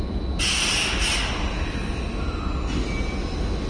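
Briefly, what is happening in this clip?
Kintetsu 9020 series electric train rumbling as it pulls in and stops at an underground platform.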